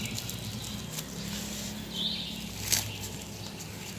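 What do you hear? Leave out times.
Clear plastic stretch wrap being pulled and peeled off a seedling's polybag, crinkling and rustling in irregular bursts, with short sharp crackles as it comes loose.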